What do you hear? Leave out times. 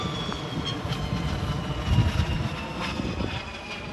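Lockheed U-2S reconnaissance jet's single turbofan engine as it flies past low.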